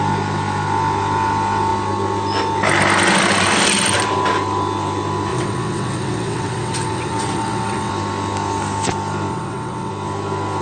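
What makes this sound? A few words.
sewing machine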